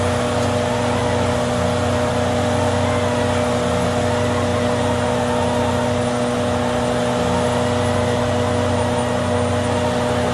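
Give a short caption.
Arjes VZ 950 Titan shredder running steadily while shredding mattresses: a constant heavy machine drone with several steady hum tones, unchanging in level.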